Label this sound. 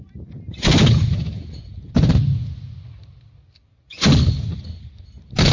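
autocannon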